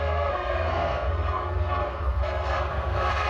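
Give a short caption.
Diesel passenger train locomotive sounding its air horn in long blasts as it approaches, the horn's pitch dropping as it passes. The rumble and wheel clatter of the locomotive and passenger cars going by follows.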